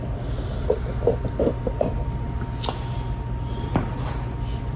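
A few light knocks and clicks of handling noise as the phone camera is moved and set down on a steel welding table, over a steady low hum with a faint constant whine.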